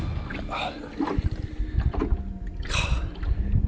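Wind rumbling and buffeting on the microphone in an open boat, with water lapping and a few brief quiet spoken fragments.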